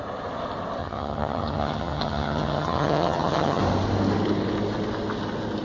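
A car passing by on the road, its tyre and engine noise building to a peak a little past halfway and then fading, with a low steady engine hum lingering afterwards.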